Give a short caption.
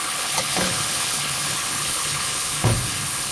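Water sizzling in hot oil with fried garlic, green chilli and masala in a stainless steel pot, a steady hiss, while a metal spoon stirs and scrapes, clinking against the pot a few times.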